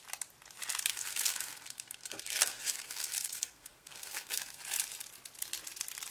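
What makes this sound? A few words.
plastic bag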